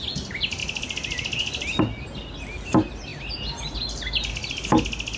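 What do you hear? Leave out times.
Cleaver blade knocking on a thick round wooden chopping board while cutting garlic.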